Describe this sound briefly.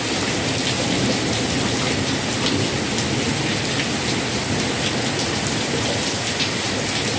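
Heavy rain pouring steadily through a tree's leaves onto a lawn and street: an even hiss with scattered close drips.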